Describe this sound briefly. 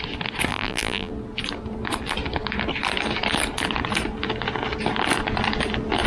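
Plastic packaging being handled: crinkling and rustling with a rapid, irregular string of small clicks and taps, over a faint steady hum.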